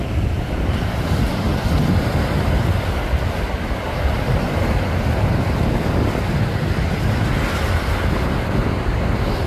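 Small surf washing up the beach in a steady rush, with wind buffeting the microphone in a deep, uneven rumble.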